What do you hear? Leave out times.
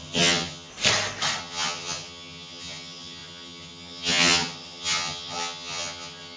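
A steel cleaver knocks and scrapes against a wooden chopping board and a corn cob in irregular strokes as kernels are cut off and pushed across the board.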